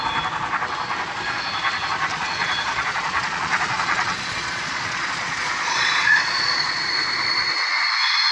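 ESU sound decoder with Henning's BR 52 sound project in a Tillig TT-scale model steam locomotive, playing the locomotive's running sound through its small speaker as the model drives along: a quick, even beat that fades over the second half. A short sharp sound comes about six seconds in.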